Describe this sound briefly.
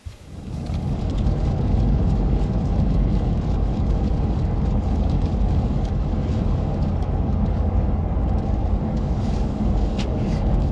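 Road and engine noise of a vehicle driving on a highway, heard from inside the cabin.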